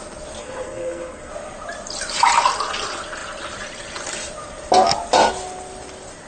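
Water running into a bowl for about two seconds, followed a little later by two sharp knocks as a vessel is set down, the second knock the loudest.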